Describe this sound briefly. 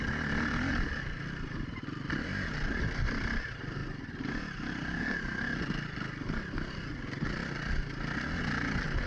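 Dirt bike engine running under load, revving up and down as the bike is ridden over rough ground, with rattling from the bike.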